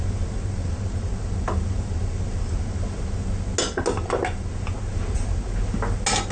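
Kitchen utensils clinking against dishes: a few short, light clinks in two small clusters, about three and a half and about six seconds in, over a steady low hum.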